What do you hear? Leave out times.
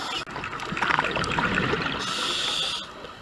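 Scuba diver breathing through a regulator underwater.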